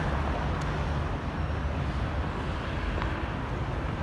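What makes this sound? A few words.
street traffic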